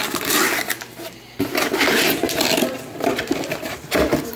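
Cardboard filter box being opened by hand: the end flap scraping and the box rustling, with a sharp knock near the end.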